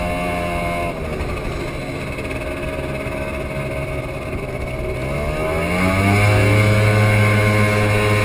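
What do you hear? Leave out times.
Motor scooter engine running as it is ridden.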